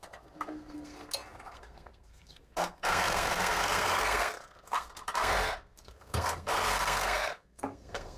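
Milwaukee cordless power tool run in three bursts, the first and last over a second long, the middle one shorter, with small clicks and knocks between.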